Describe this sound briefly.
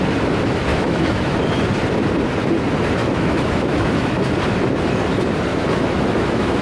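Passenger train rolling past on the rails, a steady rumble of wheels and cars without a break.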